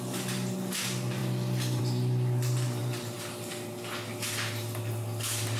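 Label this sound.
protective film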